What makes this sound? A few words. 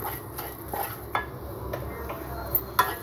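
spatula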